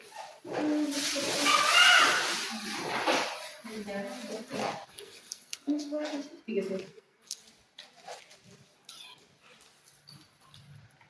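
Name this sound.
woman's voice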